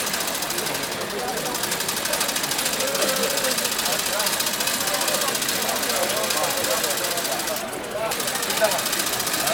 Unnamed Road, Ségou, Mali - outdoor sewing in Segou
outdoor sewing in Segou
11 December